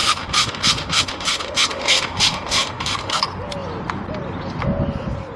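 Hand ratchet clicking in quick back-and-forth strokes, about three a second, as it runs thermostat housing bolts up to touch. The clicking stops about three and a half seconds in, leaving a few light clicks.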